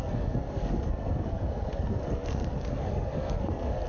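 Wind buffeting the camera's microphone as a bicycle rolls along the road at speed, with a steady low rumble of tyres on the tarmac.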